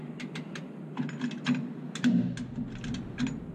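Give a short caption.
Chain hoist being worked to put downward pressure on a semi truck's tie rod end.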